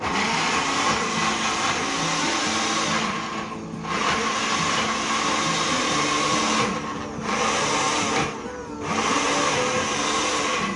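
Electric blender running in four bursts of one to three seconds, starting and stopping abruptly with short pauses between.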